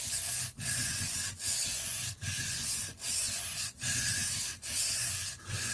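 Knife blade stroked back and forth on a Shapton Kuromaku 1000-grit ceramic whetstone: eight even scraping strokes with short breaks between, a little faster than one a second. The edge is being ground at a steep angle to raise a burr along it.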